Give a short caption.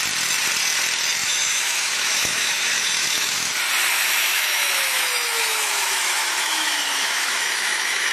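4.5-inch angle grinder with a grinding wheel, just spun up with a rising whine, grinding steadily against the edge of a steel angle iron to take a bump and burrs off with light pressure.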